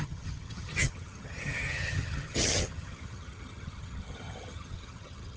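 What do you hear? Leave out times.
Wind buffeting and handling noise on the action camera's microphone.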